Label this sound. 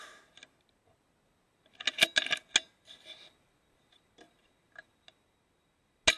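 air rifle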